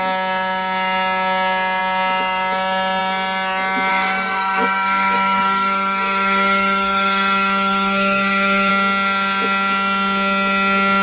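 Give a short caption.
Trompette string of an Altarwind 'Madeline' hurdy-gurdy, bowed by the cranked wheel as a steady drone.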